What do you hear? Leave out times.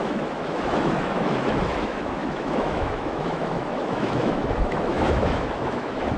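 Shallow river water rushing over rocks through a riffle, heard right at water level.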